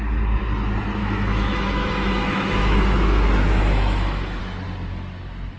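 A car passing on the road, its noise swelling to a peak about halfway through and then fading away.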